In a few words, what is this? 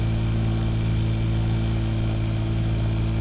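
boat motor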